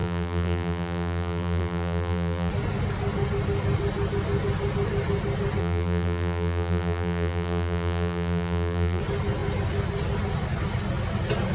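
Excavator's diesel engine running steadily, with a steady whine over the low rumble that fades near the end.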